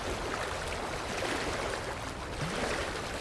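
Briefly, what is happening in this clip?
Steady watery hiss and gurgle of dental suction and water spray during tartar scaling.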